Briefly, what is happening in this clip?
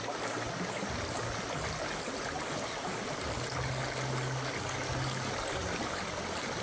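Shallow stream running and trickling over rocks, a steady wash of water sound. A low hum comes and goes underneath.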